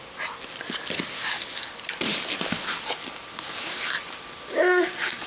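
A baby's short squeal about four and a half seconds in, the loudest sound, with scattered small clicks and knocks before it.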